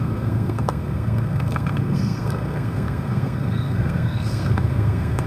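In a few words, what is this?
plastic bottle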